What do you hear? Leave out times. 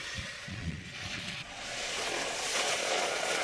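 Steady noise of a concrete road-building site with a truck running, broken by two short lulls.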